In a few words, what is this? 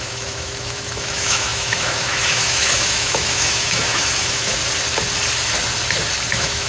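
frying pan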